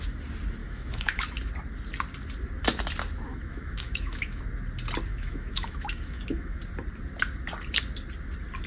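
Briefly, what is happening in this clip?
Small drips and splashes of shallow water as hands swish a bundle of hair extensions through a salon shampoo bowl, scattered irregularly over a steady low hum.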